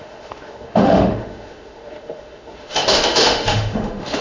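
A door slamming about a second in, a single heavy bang that dies away over half a second. Near the end comes a stretch of irregular clattering and scuffing.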